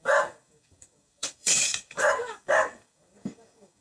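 German shepherd barking: one short bark near the start, then three in quick succession around the middle.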